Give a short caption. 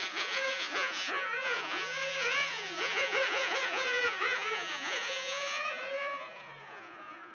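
Small glow (nitro) engine of a 1/8-scale on-road RC racing car running at high revs, its high-pitched note rising and falling over and over as the car accelerates and brakes through the corners.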